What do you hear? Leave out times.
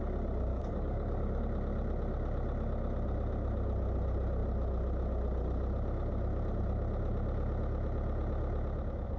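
Caterpillar D4C bulldozer's diesel engine running steadily.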